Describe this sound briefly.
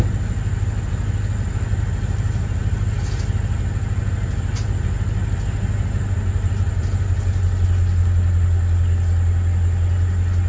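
A motor vehicle engine running steadily at low pitch.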